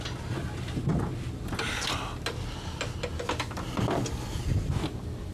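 A Bambu Lab P1P 3D printer being set down and slid into place on a wooden shelf of a metal shelving rack: scattered knocks and scrapes, the sharpest about a second in and again about four seconds in, over a steady low hum.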